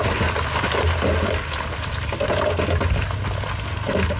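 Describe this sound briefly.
Heavy earthmoving machine's diesel engine running steadily under load, with repeated sharp cracks and knocks of material being crushed and broken.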